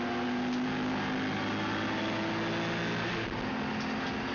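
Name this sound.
race car engine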